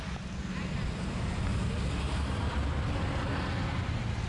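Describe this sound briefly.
City street traffic: a steady rumble of passing vehicles, with a few brief horn toots.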